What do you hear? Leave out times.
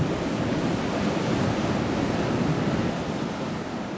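Ocean surf: waves breaking and washing in a steady rush of noise, with some wind over the microphone.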